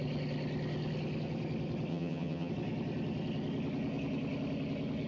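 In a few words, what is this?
boat engine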